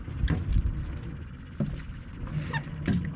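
Several short knocks and thumps on a small boat while a hooked fish is brought in over the side, the heaviest a low thud about half a second in.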